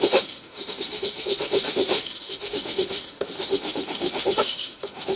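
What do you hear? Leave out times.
Blue coloured pencil shading on drawing paper.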